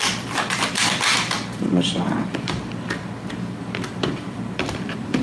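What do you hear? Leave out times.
A deck of Rainha das Serpentes oracle cards being shuffled by hand: a long run of quick, dense papery card clicks.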